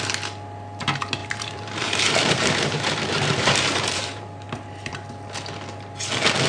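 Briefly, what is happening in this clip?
Chopped raw vegetables being tipped and scraped into a soup pot, a run of irregular rustling, clattering bursts.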